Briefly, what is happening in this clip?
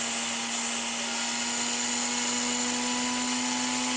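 Foredom flexible-shaft rotary tool running at steady speed with an 800-grit bristle polishing disc, giving a steady whine as a small brass clock wheel is held against it to take off the burrs and polish it.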